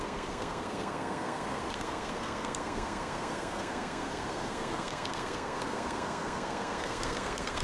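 Steady rushing of the fast-flowing Seti River, with a few faint clicks over it and some low thumps near the end.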